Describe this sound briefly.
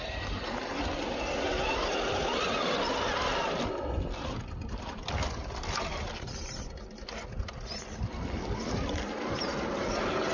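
Electric motor and geared drivetrain of a 1/10-scale RC rock crawler whining, rising and falling in pitch with the throttle as it crawls up a rocky slope.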